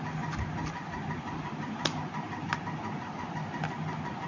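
Hands handling a smartwatch and its cardboard box tray: a few sharp little clicks and taps as the watch is pulled out, the loudest about two seconds in, over a steady faint hum.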